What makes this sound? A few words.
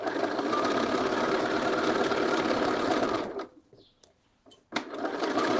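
sewing machine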